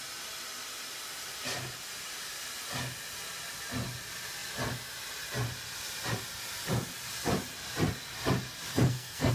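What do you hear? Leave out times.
Steam locomotive hissing steadily with steam.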